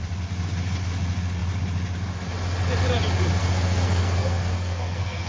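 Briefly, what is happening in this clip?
Combine harvester running, a steady deep engine drone.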